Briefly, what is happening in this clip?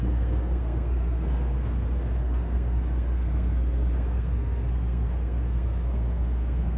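Docked passenger ferry's engines idling with a steady low drone, joined by a few faint ticks.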